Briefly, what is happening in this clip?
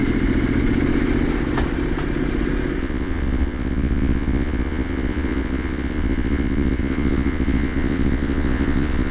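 Triumph SS 900 motorcycle's engine running as the bike is ridden along a town road in slow traffic.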